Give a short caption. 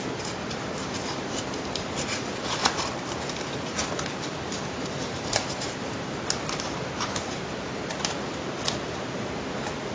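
Tissue foil origami paper crinkling and crackling as fingers pinch and crease it into folds: quiet, irregular clicks and crackles.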